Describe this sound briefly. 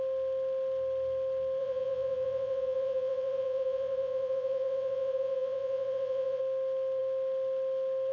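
Steady 528 Hz tone holding one pitch without a break, with a fainter overtone an octave above.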